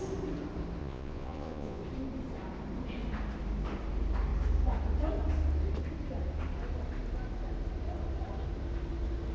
Soundscapes > Urban
20250516 1703 tunel phone microphone
atmophere, field, recording